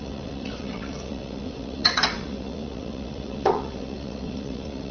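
Small glass prep bowls clinking lightly against a glass measuring jug as marinade liquids are poured in: a short clink about two seconds in and a duller knock a little before four seconds.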